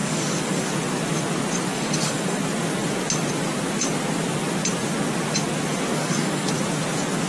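Four light, sharp clicks about three-quarters of a second apart as a loose Wilkinson Sword scissor blade is handled in the fingers, over a faint steady hum.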